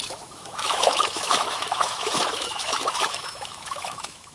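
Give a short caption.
Rubber boots wading and stomping through shallow muddy water, each step splashing and sloshing.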